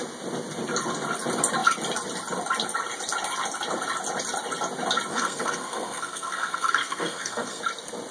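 Siamese cat urinating into the water of a toilet bowl: a faint, steady trickle that starts about a second in and stops shortly before the end.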